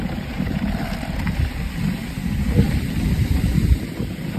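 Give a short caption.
Mountain bike riding fast down a rocky dirt trail: steady rumble and rattle of tyres and frame over the ground.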